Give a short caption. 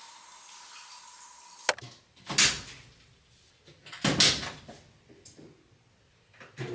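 Laundry machine door and laundry being handled.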